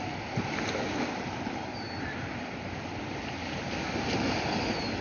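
Steady wash of small sea waves on a sandy beach, with a short soft knock just under half a second in and a few faint, short high whistles.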